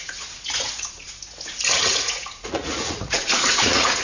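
Water splashing and dripping as a wet mohair knitted jumper is squeezed out by hand over a plastic basin of soapy water, then the basin is tipped and its water pours out into the sink near the end.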